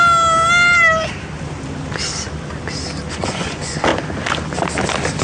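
Tortoiseshell cat giving one long, loud meow lasting under two seconds, followed by faint scuffs and clicks.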